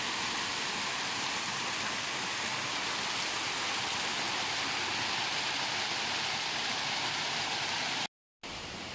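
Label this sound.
waterfall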